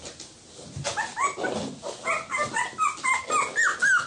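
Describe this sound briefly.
Young Tibetan Terrier puppies squeaking and whimpering in quick, short, high calls that rise and fall in pitch.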